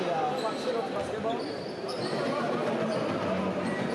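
A basketball being dribbled on a hardwood court amid the chatter of spectators in an indoor arena.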